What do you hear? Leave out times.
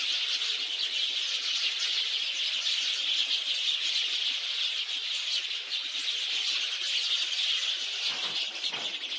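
Field recording of elegant crested tinamou (martineta, Eudromia elegans) calls.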